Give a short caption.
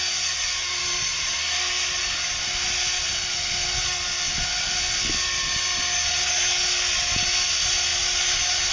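Align T-Rex 500E electric RC helicopter spooling up.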